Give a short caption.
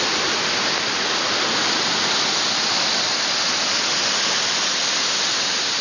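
Small waterfall cascading down a rock face: a steady, unbroken rush of splashing water.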